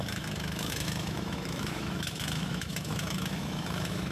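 Demolition derby lawn mower engines running steadily, a continuous low engine noise.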